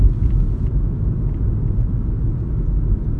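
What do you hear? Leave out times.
Low, steady rumble inside the cabin of a moving Toyota Auris Hybrid, with a few brief faint hisses along the way.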